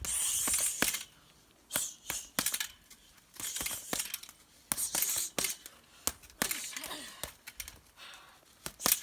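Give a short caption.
Gloved punches landing on a heavy punching bag.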